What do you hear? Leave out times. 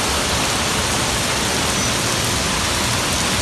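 Torrential rain pouring steadily and evenly.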